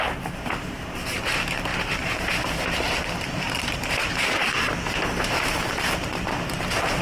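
Paper instruction sheets and plastic packaging rustling and crinkling as they are pulled from a box and leafed through, with scattered small clicks.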